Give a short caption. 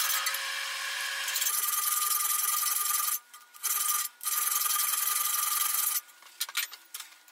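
Hand file rasping on a forged iron door handle held in a vise, filing away metal around the key pin so the bolt can pass through.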